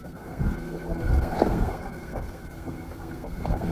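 Wind on the microphone and water sounds on a small boat at sea, over a steady hum. Low gusts rise about one and a half seconds in.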